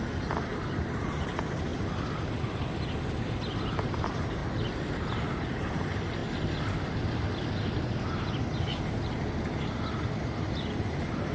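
Steady outdoor background noise with birds chirping now and then, short high chirps and softer lower calls scattered throughout.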